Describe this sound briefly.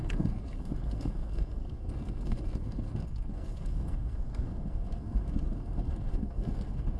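A vehicle driving over a bumpy dirt forest track: a steady low rumble with frequent knocks and rattles as it rides over ruts and stones.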